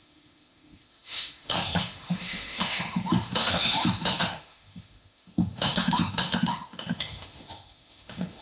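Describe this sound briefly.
Irregular bursts of scraping, rustling and clicking from hands handling test equipment on a pressure-calibration bench, over a faint steady hum.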